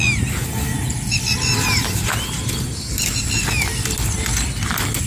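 Barbed wire being handled and twisted around a wooden fence post, giving a few sharp clicks, over a faint outdoor background with birds chirping.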